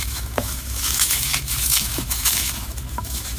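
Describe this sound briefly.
Dry, unsoaked floral foam crushed and crumbled by hand.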